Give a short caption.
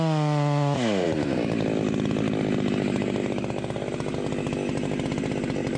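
Two-stroke chainsaw sawing through the trunk of a large Sitka spruce at its base.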